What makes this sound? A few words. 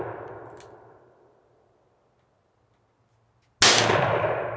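revolver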